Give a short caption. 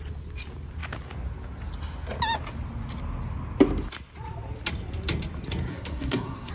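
A long-haired cat climbing a mesh window screen, its claws catching and pulling at the mesh in a rapid, irregular run of clicks and scratches.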